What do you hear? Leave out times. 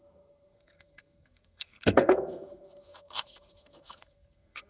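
Smith & Wesson M&P9 Pro 9mm pistol fired at steel plate targets.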